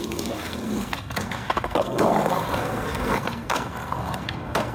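Skateboard wheels rolling on pavement, broken by several sharp clacks of the board hitting the ground and curb, the loudest cluster about two seconds in.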